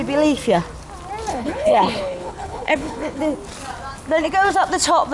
Efford Walk One: Efford Fort - Efford Fort
Plymouth, UK, 9 October 2010, 17:54